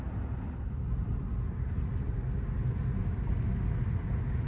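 Steady road noise of a car driving at highway speed, heard from inside the cabin: a dense, even rumble with tyre and engine noise.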